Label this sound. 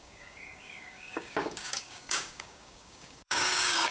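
power drill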